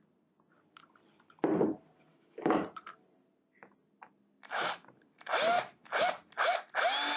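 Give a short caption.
Cordless drill-driver driving small self-tapping screws into the hardboard edge of an upholstered armrest cover: a few short trigger spurts, the motor rising in pitch.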